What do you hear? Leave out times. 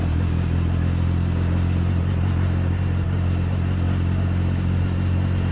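Triumph Tiger 1050's three-cylinder engine under way.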